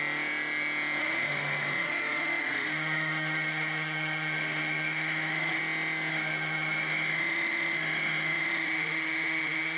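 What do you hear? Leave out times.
Cox .049 model engine converted to diesel running (compression-ignition with an aluminium compression disc), turning a small DC motor as a generator. It runs steadily at high speed.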